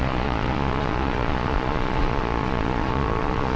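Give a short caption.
Ferrari GTC4Lusso's V12 engine through its Capristo exhaust, running at steady cruise under light load, with a dense low rumble of wind and tyre noise.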